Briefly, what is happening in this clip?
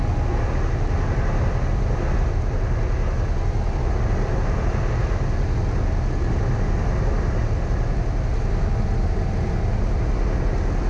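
Cabin noise of a light single-engine high-wing airplane: the piston engine and propeller drone steadily under a broad wind hiss, heard from inside the cockpit during the descent to land.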